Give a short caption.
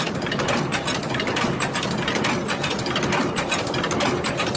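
Rasch RUEA2 Neapolitan wrapping machine running: a steady, rapid mechanical clatter of many overlapping clicks from its wrapping mechanism.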